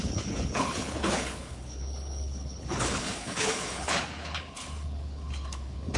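Hydraulic hoof-trimming crush being lowered and opened to let a cow out. A steady low hum, which stops briefly near the end, runs under several loud metal clanks and knocks from the crate's gates and frame.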